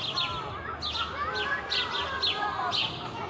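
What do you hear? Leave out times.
Birds chirping.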